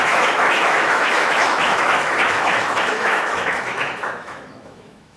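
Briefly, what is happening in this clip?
Audience applauding steadily.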